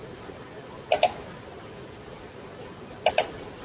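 Computer mouse clicks: two quick double clicks about two seconds apart, with a quiet room between them.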